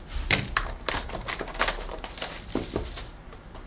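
Plastic wrap and cardboard of a sealed Topps Star Wars Signature Series card box being torn and crinkled by hand as the box is opened: a quick run of crackles and snaps that thins out near the end.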